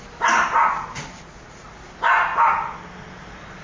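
A dog barking: two quick barks, then two more about two seconds later.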